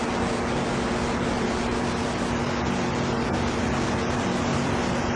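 Steady hiss with a low, even hum underneath: room background noise with no voice.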